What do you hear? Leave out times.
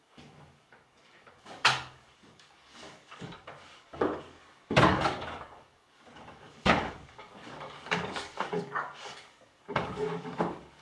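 Wooden kitchen cabinet knocking and scraping against stone as it is hauled up a stone staircase: a run of irregular knocks and thuds.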